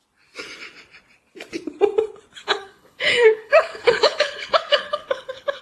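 A person laughing: a few short bursts at first, then about halfway through a run of rapid, pitched laughter at about five pulses a second that carries on to the end.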